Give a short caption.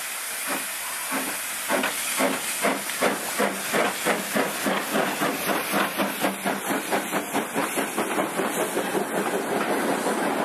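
Small saddle-tank steam locomotive working a train past: steam hissing.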